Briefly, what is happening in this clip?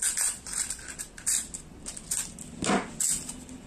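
Small plastic pin box and sticky tape being handled, with crinkly rustles and clicks.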